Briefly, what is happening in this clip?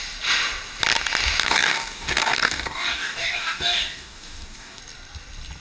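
Water from a fire hose spraying and splashing onto burning debris in intermittent surges, with voices calling in the background.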